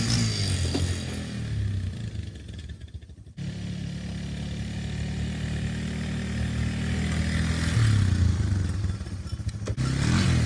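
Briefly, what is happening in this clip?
ATV engine running just after a cold start.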